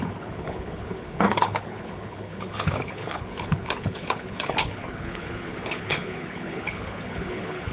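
A hammer blow on a punch against a ceiling fan's metal motor body, then scattered metallic clinks and knocks as the casing is pulled apart and the wound stator is lifted out.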